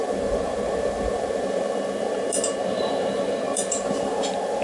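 A few sharp computer mouse clicks, one about two seconds in and a quick pair a second later, over the steady hum of the running iMac G3.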